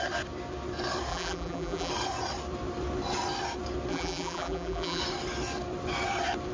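Bandsaw running with a steady hum while its blade cuts through a black walnut board, the rasping cut swelling and fading in short stretches as the wood is fed and turned along the line.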